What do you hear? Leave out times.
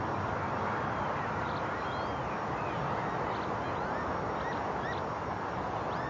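A flock of whooper swans calling, a steady chorus of many overlapping calls.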